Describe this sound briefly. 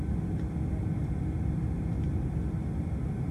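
Steady, deep cabin noise inside a Boeing 747-400 climbing out after a night takeoff: the even rumble of its four jet engines and the airflow.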